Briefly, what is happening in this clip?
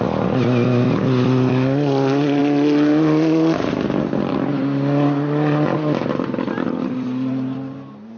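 Fiat 124 Abarth Rally R-GT's 1.8-litre turbocharged four-cylinder engine under hard acceleration on three passes, its pitch climbing and dropping back at each upshift of the sequential gearbox.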